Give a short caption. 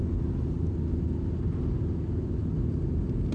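Car interior noise while driving: a steady low rumble of engine and tyres on the road, heard from inside the cabin. A few sharp clicks stand out.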